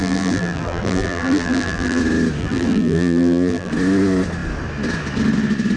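Yamaha YZ250 two-stroke dirt bike engine under hard riding, revving up and dropping back several times with the throttle, then holding a steadier pitch near the end.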